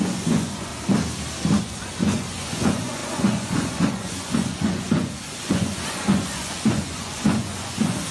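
Firework fountains on a correfoc fire-dragon figure spraying sparks, a continuous loud hiss with crackle, over a steady low thumping beat about twice a second.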